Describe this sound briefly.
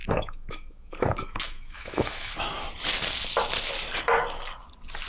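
Close-miked swallowing as a man drinks from a glass jar, with a few separate clicks.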